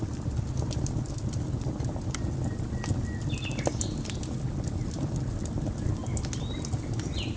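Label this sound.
birds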